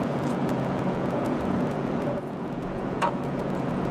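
Steady engine-like hum in the background, with a single sharp click about three seconds in as a plastic wiring connector is handled.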